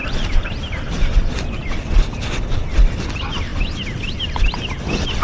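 Birds chirping in quick clusters of short high notes, twice, over irregular low thumps and rustling.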